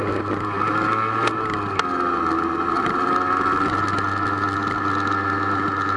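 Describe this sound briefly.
Motorcycle engine running as the bike rides along, heard from on board.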